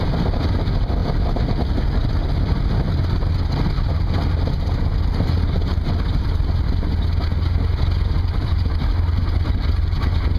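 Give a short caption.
Aeronca Champion's 90 hp Continental four-cylinder air-cooled engine running steadily at low taxi power, heard from inside the small fabric-covered cabin with a deep, even drone.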